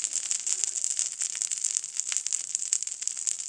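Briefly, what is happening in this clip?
Small homemade cotton fire starters burning with open flames, giving a steady hiss and dense, fine crackling.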